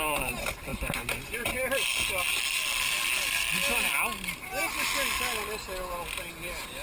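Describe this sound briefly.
Boat at sea: water washing against the hull, with faint voices now and then.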